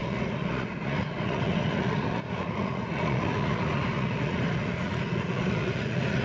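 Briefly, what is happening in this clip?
A-10 Thunderbolt II's twin TF34 turbofan jet engines running as the aircraft taxis.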